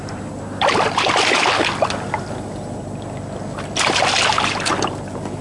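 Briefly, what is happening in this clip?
Hooked carp splashing and thrashing at the water's surface as it is drawn in and landed in a net, with water sloshing. Several sudden splashes come and go.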